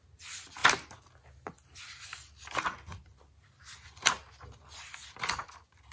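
Paper pages of a model-kit instruction manual being flipped by hand: a series of short paper swishes and rustles, one every second or two.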